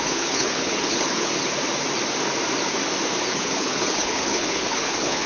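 Steady outdoor hiss with a few faint, short, high chirps scattered through it.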